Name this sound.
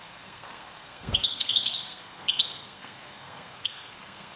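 goldfinch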